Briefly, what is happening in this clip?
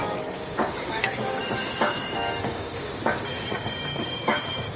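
Metal cookware and utensils clanking and scraping, a dozen or so sharp knocks, some leaving short high ringing tones.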